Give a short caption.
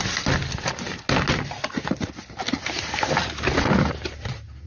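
A cardboard shipping box being opened by hand: packing tape tearing, flaps pulled open, and a smaller cardboard product box slid out and set down, with crinkling, scraping and a series of light knocks.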